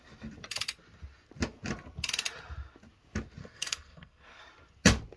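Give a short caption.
Long-handled half-inch drive ratchet worked in steady strokes.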